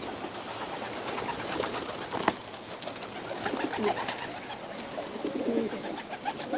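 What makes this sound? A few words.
pigeon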